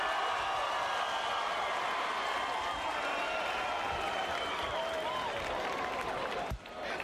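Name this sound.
crowd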